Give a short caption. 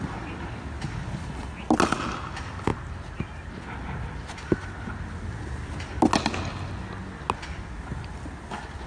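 Cricket bat striking thrown balls in net practice.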